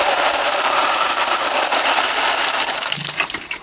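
Garden hose spray nozzle sprinkling water onto compost in a tray of plastic seed pots: a steady hiss of spray and droplets pattering on wet soil, which stops a little after three seconds in. It is a light watering, given so the compost and seeds are not washed away.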